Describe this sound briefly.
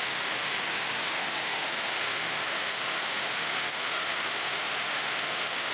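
Heavy rain pouring down steadily onto ground, plants and roofs, an even hiss with no let-up.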